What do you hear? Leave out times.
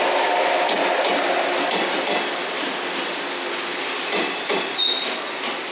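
JR West 115-series four-car electric train passing, its wheels knocking sharply over rail joints, often in quick pairs.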